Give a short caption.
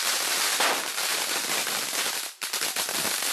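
Diwali firecrackers crackling in a rapid, continuous run of small bangs.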